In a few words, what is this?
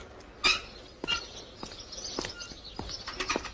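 animal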